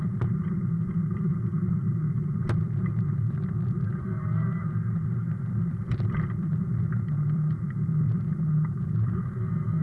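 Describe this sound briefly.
Steady low rumble of an electric fat bike rolling over rough, cracked and patched asphalt, with a few sharp knocks as it jolts over cracks.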